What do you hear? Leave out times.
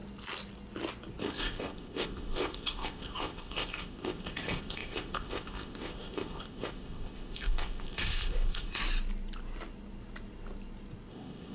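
Close-up chewing and crunching of stir-fried chicken gizzards and rice, irregular crackly bites with a few louder crunches, and a spoon scraping and tapping on the plate now and then.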